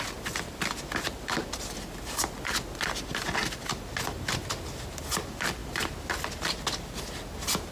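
A tarot deck being shuffled by hand, packets of cards dropped and slapped together in quick, irregular snaps, a few a second.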